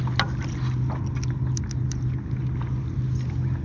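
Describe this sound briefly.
Steady low drone of a motorboat engine running in the channel.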